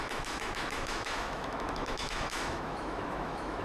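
Wooden StarSticks drumsticks played fast on a knee-mounted practice pad, a quick run of sharp taps several a second that stops about two and a half seconds in.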